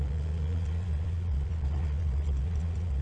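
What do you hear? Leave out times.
Four-wheel-drive vehicle's engine running steadily at low revs, its note stepping up or down a few times.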